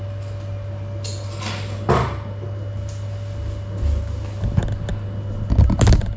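Steady low hum from the grounded FPV drone's onboard camera, with a brief swish about two seconds in. Scattered knocks and clatter follow from about four seconds in, loudest near six seconds, as the crashed drone is handled and moved.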